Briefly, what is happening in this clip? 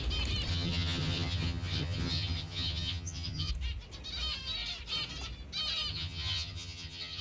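A large aviary flock of finches chirping and twittering continuously, many birds at once, with low rumbling bursts now and then.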